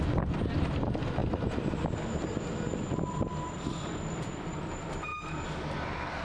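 Steady rumble and wind rush of a moving vehicle, heard from inside through an open window.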